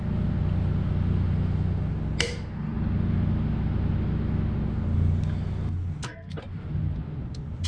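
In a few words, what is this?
engine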